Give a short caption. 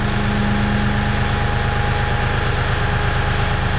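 Compact tractor engine running steadily inside a steel shipping container, its front loader being raised by the hydraulics.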